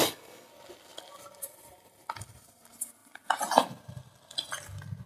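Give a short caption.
Gym chalk thins being crushed into powder: a string of crisp, powdery crunches.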